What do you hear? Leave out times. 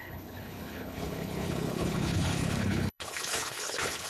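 Tap water running into a plastic basin and splashing as hands rinse a freshly plucked chicken, with many sharp splashes and knocks.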